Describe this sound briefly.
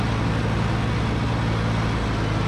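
Ford 1710 tractor's three-cylinder diesel engine running steadily while the tractor drives along.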